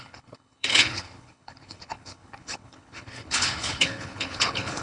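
A dog licking a person's hand through a chain-link fence: quick wet lapping and clicking, getting denser and louder over the last second and a half, with a short dead gap just after the start.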